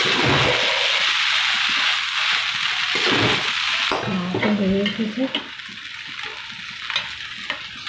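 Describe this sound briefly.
Chow mein noodles sizzling in oil in a kadai while being stirred and tossed with a metal spatula.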